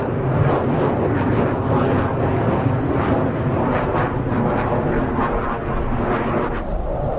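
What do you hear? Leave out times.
F-15 Eagle fighter's twin jet engines at high power during a low display pass.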